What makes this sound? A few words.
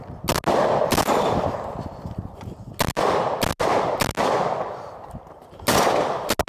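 gunshots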